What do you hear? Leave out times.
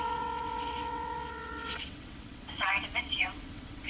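Ringback tone from the tiny speaker of a Zanco Tiny T1 phone during an outgoing call.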